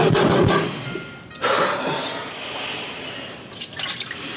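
Scrubbing and wiping the inside of a cooking pot with a cloth at a kitchen sink: rubbing and water noises in a few bursts, the loudest right at the start.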